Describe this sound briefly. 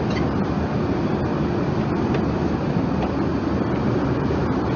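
Steady in-flight cabin drone of an Airbus A380: a deep rumble of airflow and engines.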